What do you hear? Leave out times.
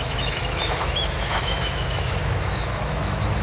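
Rural field ambience: insects chirping.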